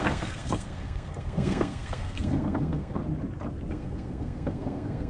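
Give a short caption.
Wind buffeting the microphone over waves washing against a boat's hull.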